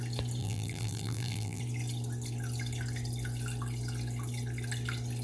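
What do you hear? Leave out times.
Home aquarium: a steady low hum from its pump.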